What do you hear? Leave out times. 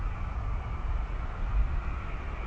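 Audi A3 Sedan 1.4 TFSI moving off.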